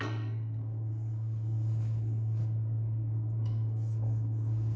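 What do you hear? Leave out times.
Kitchen utensils clacking against a plate and a round electric pan.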